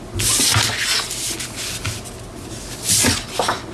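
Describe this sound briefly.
Sheets of scrapbook paper and cardstock rustling and sliding as they are picked up and laid down on a cutting mat.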